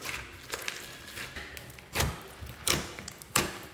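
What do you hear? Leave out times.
Slime being squeezed and kneaded by hand.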